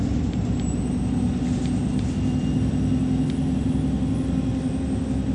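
Alexander Dennis Enviro300 single-deck bus heard from inside the saloon, running steadily at road speed with a continuous engine hum and a thin, high "hoover" whine that rises about half a second in and holds.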